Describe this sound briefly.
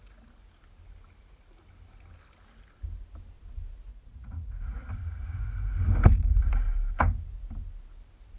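Kayak being paddled with a double-bladed paddle: irregular light ticks and drips from the blade strokes over a low rumble.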